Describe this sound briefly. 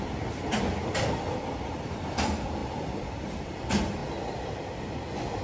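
Freight train of container flatcars passing at speed: a steady rumble of wheels on rail.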